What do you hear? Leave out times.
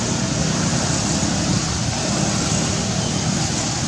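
Steady low rumble with a hiss above it, outdoor background noise of the kind wind makes on a microphone, with no distinct events.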